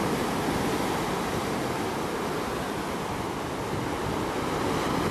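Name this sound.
ocean surf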